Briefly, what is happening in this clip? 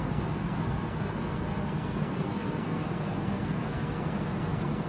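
Rice combine harvester's engine running steadily under load while cutting rice, growing slightly louder over the stretch.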